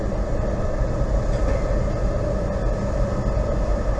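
Steady low rumble and drone of the Great Lakes freighter Mesabi Miner passing close, its diesel engines running as it moves through the canal. The level wavers, with louder swells near the start and about half a second in.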